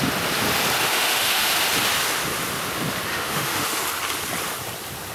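Gentle sea surf washing in the shallows, with wind buffeting the microphone; the wash swells briefly about one and a half seconds in.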